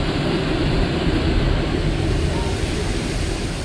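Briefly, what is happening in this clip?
Wind buffeting the camera microphone.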